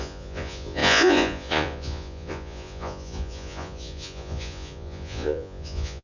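A person and a dog moving about on a wooden floor: scattered light taps and clicks, with one short loud noise about a second in.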